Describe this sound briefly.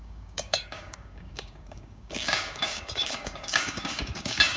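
Scattered sharp metal clicks and clinks as a 13 mm socket is handled from a socket set.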